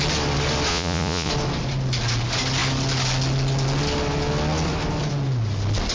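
Folkrace car's engine heard from inside the stripped cabin, running hard with its note rising and falling and dropping sharply about five and a half seconds in. Dense rough noise from the tyres on the loose dirt surface runs underneath.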